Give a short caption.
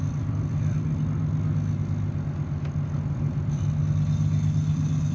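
Fishing boat's engine running steadily at low speed, a continuous low drone.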